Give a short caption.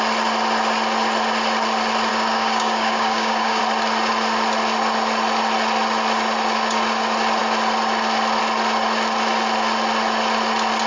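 Hot-air popcorn popper roasting coffee beans: a steady fan-and-heater whir with a constant motor hum. A few faint, sharp clicks are scattered through it, the beans popping in first crack.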